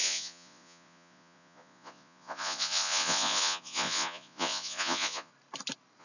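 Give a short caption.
Plastic shrink wrap crinkling and tearing, with cardboard rubbing, as a sealed trading-card box is unwrapped and opened by hand.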